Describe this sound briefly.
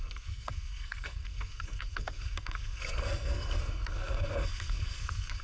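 Shallow muddy water splashing and sloshing around wading legs as a crab hook is worked into the mud, with scattered sharp ticks and a steady low rumble underneath.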